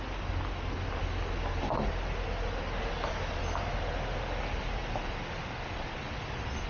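Citroën Jumper camper van's engine running low as it rolls slowly down a gravel track, with scattered small crunches of tyres on loose stones and one sharp knock about two seconds in.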